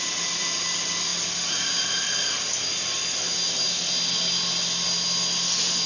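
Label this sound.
CNC machine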